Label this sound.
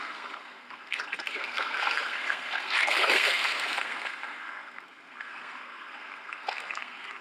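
ocean waves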